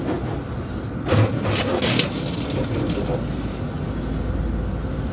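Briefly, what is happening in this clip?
Drive-thru car wash water spray hitting the windshield and body, heard from inside the car's cabin over a steady low rumble.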